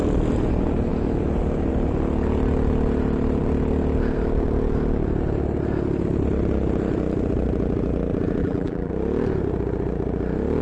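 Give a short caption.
Racing go-kart engine heard from on board, running at part throttle with its pitch wavering up and down a few times.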